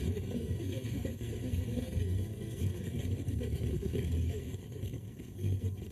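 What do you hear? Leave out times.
Road and engine noise heard inside a car cruising at motorway speed: a steady low rumble that rises and falls slightly.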